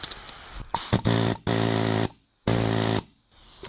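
Pneumatic air hammer fired in about four short bursts of roughly half a second each, a steady buzzing rattle, as its chisel cuts at a seized seat bolt in the car floor.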